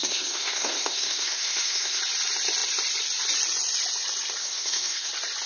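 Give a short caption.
Potato and green eggplant pieces deep-frying in hot oil in a wok.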